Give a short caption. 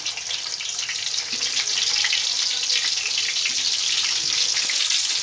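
Stuffed bitter gourds sizzling and crackling in hot oil in an iron kadhai as they are put in to fry.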